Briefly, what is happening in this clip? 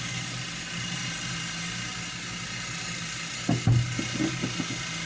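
Glass and plastic food jars, a honey jar and a peanut butter jar, knocking down onto a wooden table.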